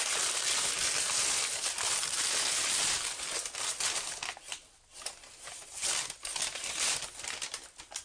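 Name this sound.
paper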